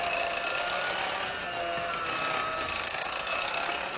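1970s electric hand mixer running steadily, a motor whine whose pitch wavers slightly as the beaters work through thick cake batter in a ceramic bowl.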